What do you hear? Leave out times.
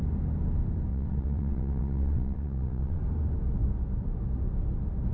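A car driving along: steady engine hum with road and tyre noise, heard from inside the cabin.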